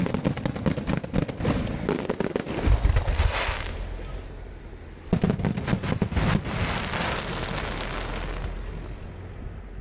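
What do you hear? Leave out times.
Aerial fireworks display: rapid bangs and crackling from shells launching and bursting.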